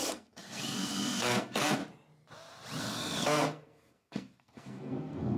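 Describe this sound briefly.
Cordless drill driver driving screws into an OSB shelf.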